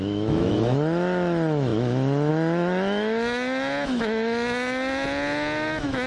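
Honda Hornet 250's inline-four engine riding away: it revs up and falls back once, then climbs steadily in pitch under acceleration, with an upshift about four seconds in and another near the end.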